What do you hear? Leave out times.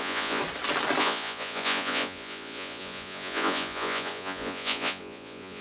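Bagless upright vacuum cleaner running over carpet with a steady motor hum, sucking up coins and small debris that clatter and rattle through it in several loud spells.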